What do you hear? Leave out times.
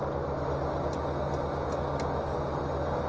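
Cessna 208 Caravan's PT6A turboprop engine and propeller running steadily with a deep drone.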